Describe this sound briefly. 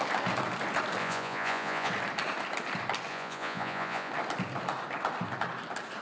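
Audience applauding.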